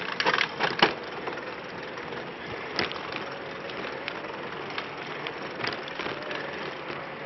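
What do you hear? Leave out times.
Custom tadpole recumbent trike rolling along a concrete path: tyre noise with a fast clicking rattle from the trike, and a few sharper knocks over the path's joints.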